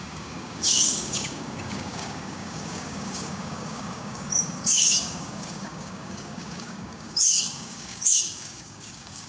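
Short, shrill, high-pitched animal squeaks, about five of them spread a few seconds apart, over a steady low background hum.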